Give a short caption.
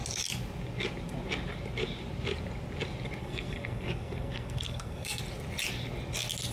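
Close-up crunching of raw celery with peanut butter being bitten and chewed.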